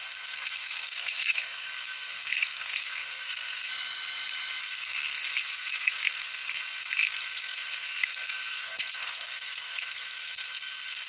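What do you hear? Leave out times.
Small metal parts of a hand brace clinking and rattling against each other and the plastic bucket as they are scrubbed in cleaning liquid, with wet squishing and the scratch of a wire brush.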